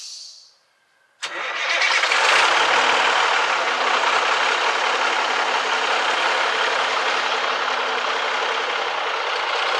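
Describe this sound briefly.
1979 International Transtar II cabover's Cummins 290 straight-six diesel starting: a sharp sound with a short trailing hiss.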